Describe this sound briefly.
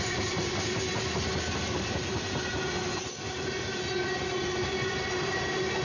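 Loaded freight train of tank cars rolling past on a curve, its rumble overlaid by a steady high-pitched squeal from the car wheels.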